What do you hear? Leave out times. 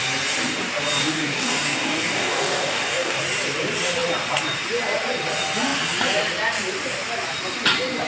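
Sharp metallic taps of a hammer on steel plate.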